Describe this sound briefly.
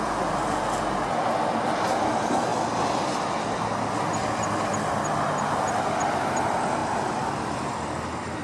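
Jet engine noise from a four-engine Boeing 747 moving along the runway.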